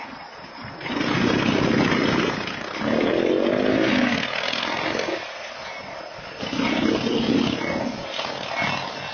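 Motorcycle engines revving as the bikes accelerate past, in surges, the loudest about three seconds in. A smaller surge from another passing vehicle comes near the end.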